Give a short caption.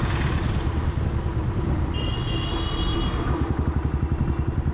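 Royal Enfield Classic 350's single-cylinder engine running steadily under way, with an even, rapid exhaust pulse.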